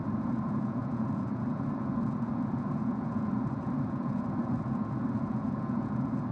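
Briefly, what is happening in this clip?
Steady cabin noise of a jet airliner in cruise: a constant engine and airflow drone heard inside the cabin, with a thin steady tone above it.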